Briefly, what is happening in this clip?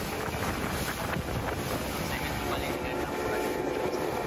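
Small fishing boat's motor running steadily while underway, with heavy wind noise on the microphone.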